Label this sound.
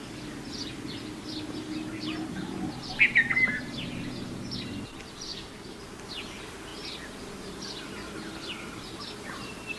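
rooster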